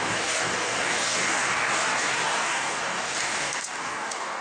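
Road traffic going round a busy roundabout: the hiss of tyres and engines swells about one and a half seconds in, then falls away about three and a half seconds in. A few sharp light clicks close by.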